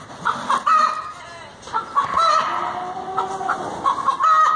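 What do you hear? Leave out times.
Chickens clucking over and over in short, repeated calls.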